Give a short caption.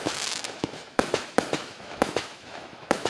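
A 200-shot, 0.8-inch consumer fireworks cake (Triplex TXB817 Pina Colada) firing continuously.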